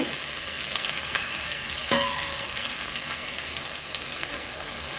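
Flour-dusted meatballs frying gently in a pan over a low flame: a faint, steady sizzle with fine crackles. A short ringing tone sounds about two seconds in.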